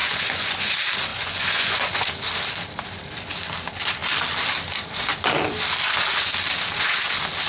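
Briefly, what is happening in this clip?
Plastic bubble wrap crinkling with many small crackles as it is cut open with scissors and pulled apart by hand.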